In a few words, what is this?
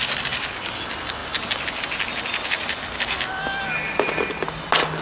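food container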